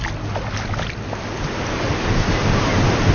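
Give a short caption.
Ocean surf washing onto a beach, with wind buffeting the microphone.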